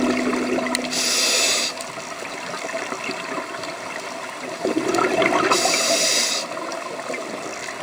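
Scuba diver breathing through a regulator underwater: two short hissing breaths about four and a half seconds apart, with bubbling from the exhaled air between them.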